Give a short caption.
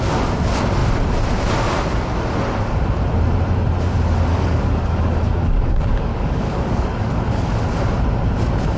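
Hurricane-force wind and driving rain battering a moving car, heard from inside: a steady rushing noise that swells in several strong gusts.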